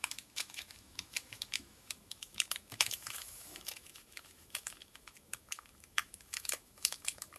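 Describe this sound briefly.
Thin plastic wrapper from a toy blind basket being crinkled and pulled open by hand, with irregular crackling and rustling in quick clusters.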